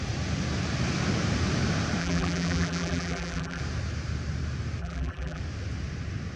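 Low steady drone of an inshore fishing boat's engine passing close offshore, under the hiss of waves washing on the shore, which swells about a second in and eases after about three seconds.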